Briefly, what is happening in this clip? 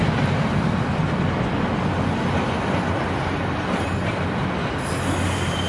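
Container freight wagons rolling past with a steady low rumble.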